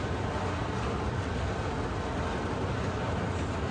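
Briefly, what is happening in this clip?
Long freight train of flat wagons loaded with steel coils rolling past steadily: a continuous noise of wheels running on the rails.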